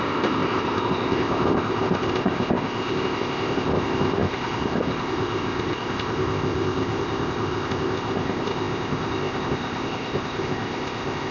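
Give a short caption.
Motor vehicle running on the road.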